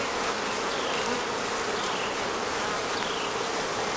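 Honey bees buzzing in the air around their hive: a steady drone of many wings. A few faint, short, falling chirps sound above it.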